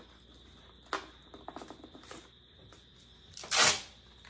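Sand-coloured duct tape pulled off its roll in one loud, short rip near the end. Before it come a few light crackles and taps of the tape being pressed onto the cardboard.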